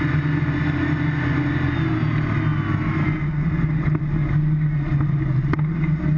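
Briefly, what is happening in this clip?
Engine of a tubular-frame off-road buggy running hard, its pitch rising and falling with the throttle, with frequent knocks and rattles from the chassis as it drives over rough ground.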